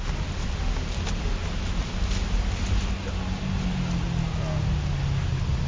Bernhard-Nocht-Straße
Aus der Serie "Immobilien & Verbrechen": ein kalter Herbstnachmittag.
Keywords: St. Pauli, Wohnen auf St. Pauli
Hamburg, Germany, 31 October 2009, ~15:00